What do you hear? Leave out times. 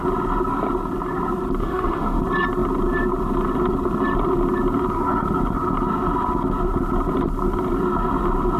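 Steady rolling noise of a vehicle's tyres on a gravel road going downhill, with scattered small ticks, heard from a camera riding along.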